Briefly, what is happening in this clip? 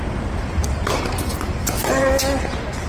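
Tennis rally on a hard court.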